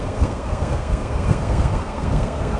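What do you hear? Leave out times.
Wind buffeting a motorcycle-mounted camera's microphone, over the running of a Triumph Explorer's three-cylinder engine.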